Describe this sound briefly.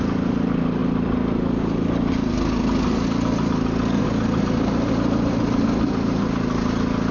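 Sears Suburban 12 garden tractor engine running steadily.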